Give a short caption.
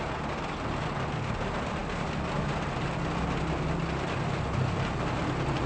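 Steady outdoor background hiss.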